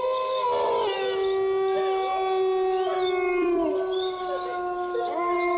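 Eerie horror soundtrack of several long, howl-like held tones layered together, with no beat. The tones slide up into place at the start and bend downward near the end.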